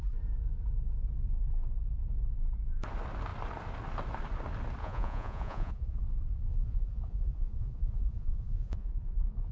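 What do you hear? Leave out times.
Inside a moving car: a steady low rumble of engine and tyres on the road.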